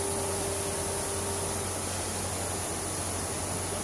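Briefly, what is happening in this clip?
Aluminium die casting machine running with a steady mechanical hum.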